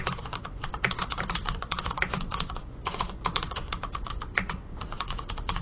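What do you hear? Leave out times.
Continuous typing on a Das Keyboard 4 mechanical keyboard with Cherry MX Brown switches and stock ABS keycaps: a dense stream of keystroke clicks and clacks, broken by a few short pauses.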